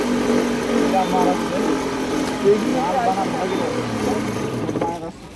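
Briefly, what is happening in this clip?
Cotton candy machine running, a steady motor hum as its spinning head throws out sugar floss.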